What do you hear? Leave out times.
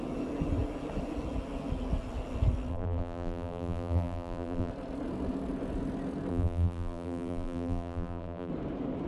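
Mountain bike rolling along a paved path: a steady hum from the tyres and wind buffeting the microphone.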